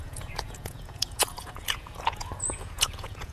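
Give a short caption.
Close-up chewing of grilled chicken.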